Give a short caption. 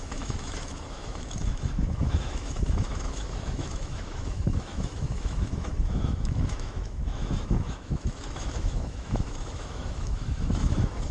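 Wind buffeting the microphone of a camera riding on a mountain bike descending a dirt trail. Gusts swell and ease throughout, with tyre noise on the dirt and short knocks as the bike goes over bumps.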